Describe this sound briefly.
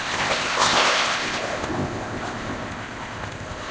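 Gentle lake waves washing up over a pebble shore.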